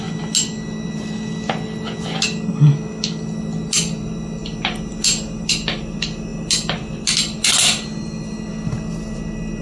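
Metal pizza-cutter wheel clicking and tapping against a stone countertop as it cuts short slits in rolled dough: scattered, irregular light clicks, with a faint steady hum underneath.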